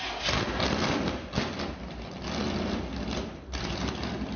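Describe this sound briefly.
Carbureted 355 small-block Chevy V8 through open headers firing up and running loud and uneven.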